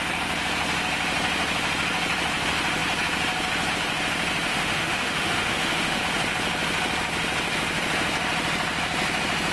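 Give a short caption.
Band sawmill running, its blade ripping lengthwise through a teak log over the steady drone of the machine.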